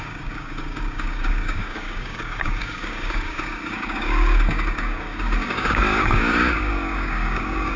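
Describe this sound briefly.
KTM dirt bike engine running on a trail ride, its revs rising and falling with the throttle, with a few sharp knocks and clatter from the bike over the rough ground.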